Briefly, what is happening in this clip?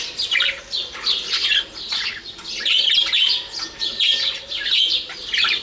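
A group of budgerigars chirping and chattering in short, quick, high calls, with sharp clicks between them.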